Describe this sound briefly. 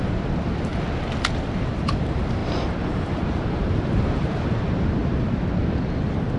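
Surf washing against the jetty with wind buffeting the microphone: a steady, low rushing noise.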